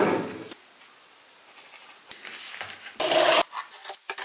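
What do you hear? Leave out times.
Hands handling a moulded plastic 3D printer cover panel.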